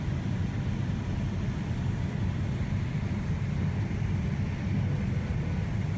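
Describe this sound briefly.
John Deere S770 combine running steadily while harvesting corn, heard from inside the cab as an even, low rumble.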